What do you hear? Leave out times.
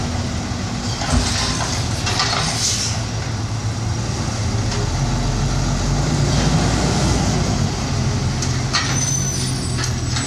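A natural-gas automated side-loader garbage truck runs with a steady low engine hum while its hydraulic arm dumps a can and sets it back down.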